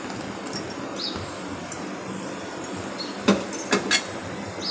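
A steel pot of milk and sago simmering on the stove, giving a steady hiss, with a few short clinks and knocks about three and a half seconds in.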